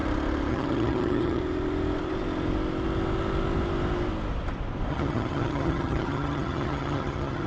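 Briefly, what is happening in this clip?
Aprilia RS 125's single-cylinder four-stroke engine under way, its pitch rising and falling as the rider accelerates and eases off, over steady wind noise.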